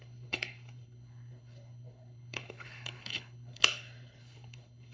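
Handling noise from a metal steelbook case and its discs: a click about half a second in, a rustle around the middle and a sharper, louder click soon after, over a steady low hum.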